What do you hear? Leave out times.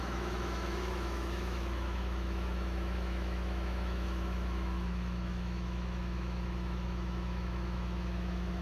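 Caterpillar C7 inline-six diesel in a 2005 Ford F750 idling steadily.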